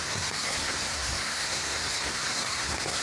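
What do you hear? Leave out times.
Rainwater from a roof gushing steadily out of a PVC pipe outlet and splashing onto stones in a shallow pool of water.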